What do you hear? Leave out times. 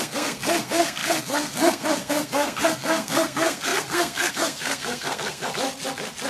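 Ribbed metal paddle roller rolled back and forth over wet resin-soaked fibreglass.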